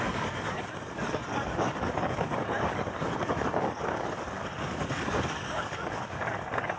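Motorcycle riding along a road: wind buffeting the microphone over the running engine, a continuous rough rush.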